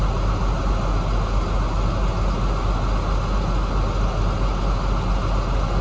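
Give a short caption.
Kamaz truck's diesel engine running steadily at one constant speed, a low, even drone with no change in pitch or load.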